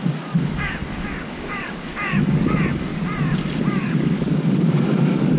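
A crow cawing: a quick run of about eight short, harsh calls, each falling in pitch, over about three seconds. Under it, from about halfway, comes a low rustling rumble that grows louder.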